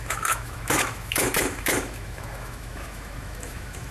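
Paintball fire at close range: about seven sharp, irregularly spaced cracks in the first two seconds, then none.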